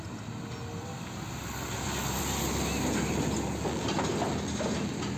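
Isuzu fuel tanker truck's diesel engine running as it drives past close by, with tyre and road noise. It grows louder as the truck nears, peaking around the middle, then eases slightly.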